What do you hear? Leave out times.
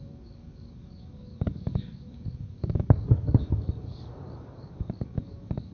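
Aerial fireworks bursting: a few scattered bangs and crackling clusters.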